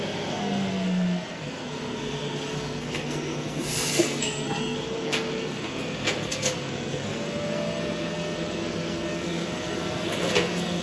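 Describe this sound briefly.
Diesel dump truck engine idling.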